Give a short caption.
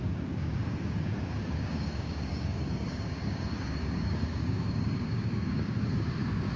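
Freight train of flat wagons loaded with steel passing close by: a loud, steady rumble of wheels on rail with scattered clicks over the rail joints.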